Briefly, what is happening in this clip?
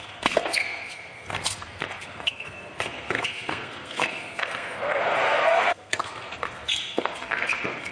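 Tennis rally on an indoor hard court: a run of sharp ball strikes and bounces off racquet strings and court, with short high squeaks between them.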